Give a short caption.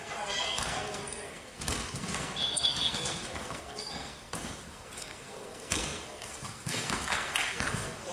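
Basketball bouncing on a wooden court, with players calling out to each other, echoing in a large indoor sports hall.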